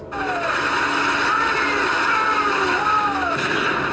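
Steady outdoor street noise, a hiss like wind and traffic, with a few faint wavering tones rising and falling over it; it cuts in about a third of a second in.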